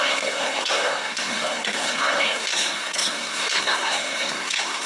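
Okonomiyaki or monjayaki batter sizzling on a hot iron teppan griddle. Metal spatulas clack and scrape against the plate in sharp, uneven strikes, roughly two a second.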